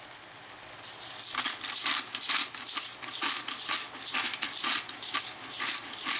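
Linguine and littleneck clams being stirred and tossed with a utensil in a hot pot: a quick run of scraping, clinking strokes, two or three a second, starting about a second in, over a soft sizzle.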